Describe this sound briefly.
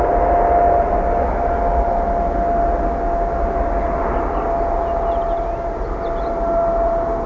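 Boeing 777 jet engines during the landing rollout.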